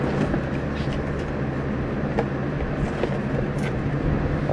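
A steady low machine hum, with a few light clicks and knocks as welding gloves and a welding helmet are handled and put on.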